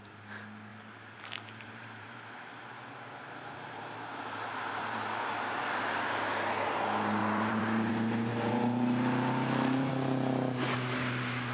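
2008 Mitsubishi Lancer GTS's four-cylinder engine, fitted with a Tsudo S2 catback exhaust, test pipe and intake, accelerating hard along the road. The exhaust note swells over several seconds and climbs slightly in pitch, then dips briefly near the end before picking up again.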